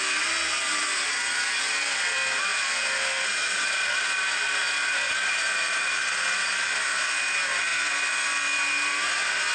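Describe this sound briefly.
Ryobi cordless circular saw running steadily with a constant whine as its blade cuts through a sheet of plywood.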